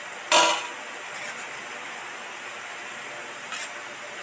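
A knife blade striking a stainless steel plate while cutting an omelet: one loud metallic clink about half a second in that rings briefly, then two faint clinks, over a steady hiss.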